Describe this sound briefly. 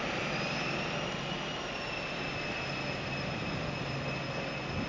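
InterCity 125 (Class 43) power car's diesel engine working hard as the train pulls away.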